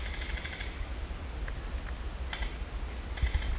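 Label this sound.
rustling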